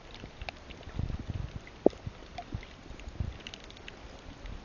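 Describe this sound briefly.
Underwater sound on a shallow coral reef, heard from below the surface: low water rumble that swells several times, with scattered sharp clicks and pops throughout.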